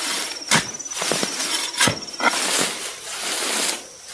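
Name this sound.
insects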